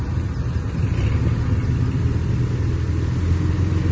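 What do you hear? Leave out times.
Heavy diesel engine of earthmoving machinery running steadily.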